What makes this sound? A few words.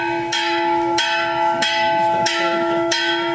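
bell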